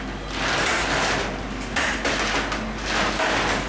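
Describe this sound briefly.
A rope of rock candy being dragged and rolled along a stainless steel bench: a run of irregular swishing, rubbing sounds with a couple of sharp knocks.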